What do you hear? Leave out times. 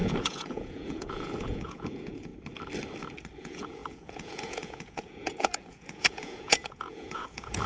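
Airsoft guns firing rapid full-auto bursts, three of them.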